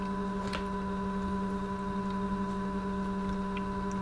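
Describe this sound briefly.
A steady background hum.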